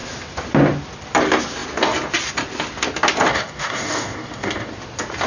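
Cables being handled and tucked into the back of a PC case: a sharp knock against the case about half a second in, then irregular rustling and light clicks of wires and plastic being pushed into place.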